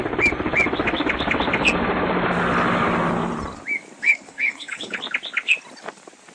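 A bird repeating short chirps. Under the first half is a loud, rapidly pulsing noise that cuts off suddenly about four seconds in, after which the chirps go on over a quiet background.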